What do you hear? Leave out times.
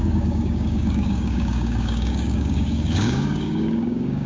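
Off-road race pickup truck engines revving hard under full throttle, the pitch climbing and falling as the throttle is worked.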